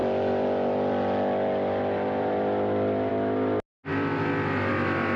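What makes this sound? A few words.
drag car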